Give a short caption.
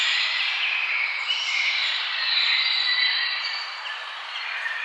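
Several birds chirping and singing, their short calls overlapping, over a steady background hiss.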